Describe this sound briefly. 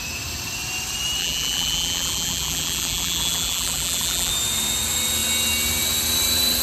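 450-size radio-controlled CH-46 tandem-rotor model helicopter spooling up.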